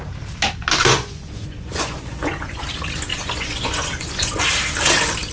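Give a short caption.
Wet floor mop being worked with water: splashing and dripping, with several sharp splashes and knocks.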